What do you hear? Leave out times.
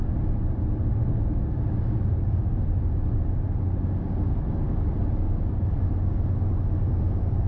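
Steady low rumble of engine and tyre noise inside a vehicle cruising on an asphalt highway.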